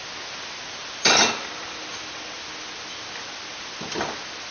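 Blown glass vessels being handled and set down: one sharp, ringing glass clink just over half a second in, then a few softer clicks near the end.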